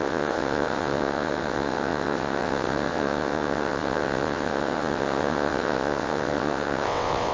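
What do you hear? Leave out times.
Steady cockpit noise inside an F-15 Eagle fighter in flight, an even rushing sound with no distinct engine tone.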